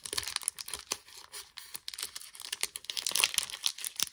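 Foil wrapper of a Pokémon TCG booster pack crinkling and tearing as it is opened by hand, a run of irregular soft crackles that is busiest about two and a half seconds in.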